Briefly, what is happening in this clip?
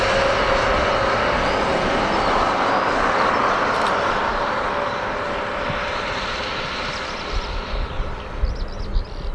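Boeing KC-135 Stratotanker's four CFM56 turbofan engines at take-off power as the jet rolls, lifts off and climbs out overhead.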